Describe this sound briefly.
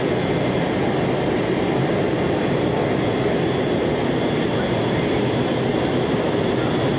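Steady aircraft engine noise with a faint high whine over it, unbroken throughout.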